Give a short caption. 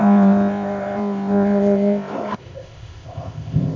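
Rally car engines revving hard on a gravel stage.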